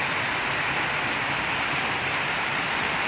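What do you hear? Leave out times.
Small rocky cascade in a forest stream: a steady, even rush of falling water.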